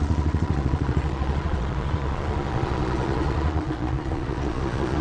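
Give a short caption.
Royal Enfield Classic 350's single-cylinder engine running under way, a steady thumping exhaust beat at an even, rapid pace.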